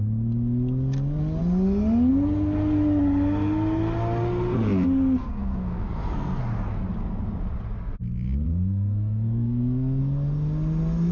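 A turbocharged JZ-series straight-six in a JZX100 Toyota Chaser, heard from inside the cabin, pulls hard under about 16 psi of boost. Its revs climb steadily for about five seconds, then the throttle lifts with a blow-off valve release and the revs fall. A second pull climbs from about eight seconds in and cuts off again at the very end.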